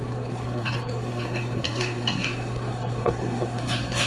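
Hobart stick welder humming steadily at idle with no arc struck, under scattered light ticks and one sharp click a little after three seconds from the electrode and holder being handled against the workpiece.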